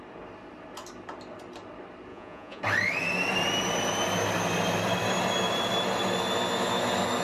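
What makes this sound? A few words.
food processor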